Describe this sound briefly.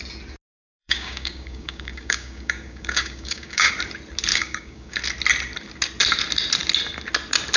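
Hands handling and taking apart a plastic emoji spring bobblehead toy: a dense run of small plastic clicks, rattles and crinkles with the jangle of its coiled spring. It starts sparse with a few single clicks.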